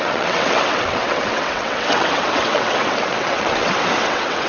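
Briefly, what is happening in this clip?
Lake water rippling and washing along the shoreline.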